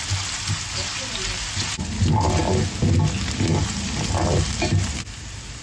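Diced carrot and onion sizzling in olive oil in a stainless steel pan, stirred with a wooden spoon that scrapes and knocks against the pan. Near the end the stirring stops and only a quieter, even sizzle remains.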